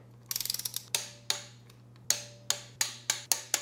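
A torque wrench's ratchet head clicking as connecting-rod cap bolts are drawn up to torque: a quick run of clicks about half a second in, then single sharp clicks that come closer together toward the end.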